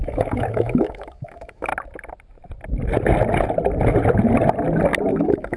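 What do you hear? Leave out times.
Scuba regulator breathing heard underwater.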